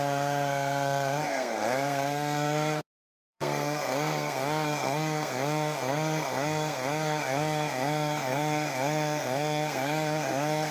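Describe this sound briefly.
Stihl MS 382 two-stroke chainsaw running at full throttle while ripping a log lengthwise.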